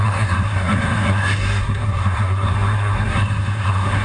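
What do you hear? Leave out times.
Supercharged Mk II Volkswagen Golf GTI's G60 four-cylinder engine heard from inside the cabin under race driving, loud, its pitch repeatedly climbing and dropping as it is revved up and eased off, over a steady low drone.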